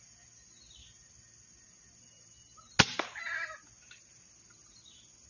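A single air rifle shot about three seconds in: one sharp crack, then a second smaller knock just after, and a brief shrill call lasting about half a second. A steady faint high hiss runs underneath.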